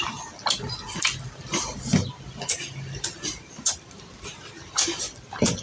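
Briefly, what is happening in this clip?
Eating rice by hand from a steel plate: irregular wet clicks and smacks of chewing, with fingers mixing rice on the plate.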